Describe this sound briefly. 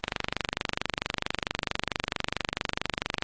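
Steady, even hiss with no other events in it.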